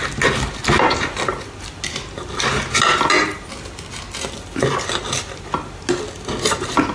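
Knife and metal tongs clicking and scraping against a glass baking dish while cutting through roasted pork spare ribs: scattered clinks, with the loudest cluster about three seconds in.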